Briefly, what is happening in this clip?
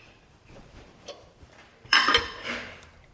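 Metal clinks and knocks as a wrench works the clamp bolts on a tool and cutter grinder's grinding head while the head is rotated to a new angle.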